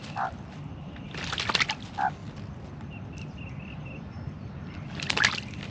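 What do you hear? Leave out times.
Australian magpie bathing in a shallow birdbath, dipping and beating its wings in the water.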